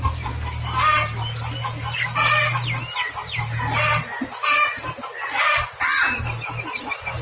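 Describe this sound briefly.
A flock of caged budgerigars chirping and chattering, many short quick calls overlapping.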